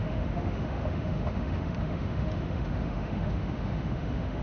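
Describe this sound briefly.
Steady rain falling on a wet city street, with scattered drops ticking close by and a low rumble underneath.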